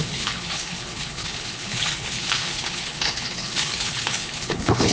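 Steamed kale sizzling steadily in a hot pan on a gas burner, with a few knocks near the start and again about five seconds in.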